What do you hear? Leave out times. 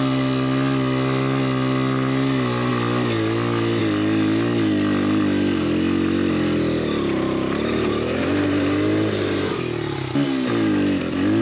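Honda XR100R dirt bike's single-cylinder four-stroke engine running under load as the bike is ridden.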